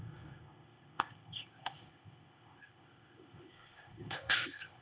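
Spoon clinking against glassware as lemon juice is spooned into glasses: two sharp clinks, then a louder short flurry of clinks and scraping near the end.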